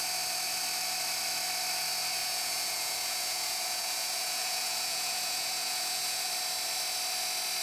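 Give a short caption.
Electric abrasive chop saw with a 400 mm cut-off disc grinding steadily and slowly through a steel profile tube. The disc is glazed smooth, so it melts the metal rather than cutting it cleanly.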